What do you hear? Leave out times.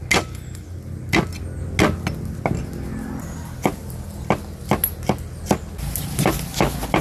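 Large kitchen knife chopping carrots, onions, garlic and spring onions on a round wooden chopping board.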